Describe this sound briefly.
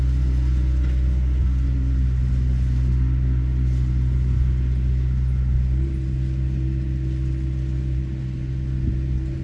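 Diesel engine of compact earthmoving equipment running steadily.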